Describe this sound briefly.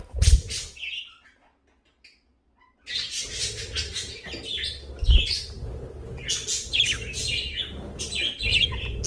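Budgerigars chattering and chirping in bursts with short pauses between them, and a few dull knocks in between.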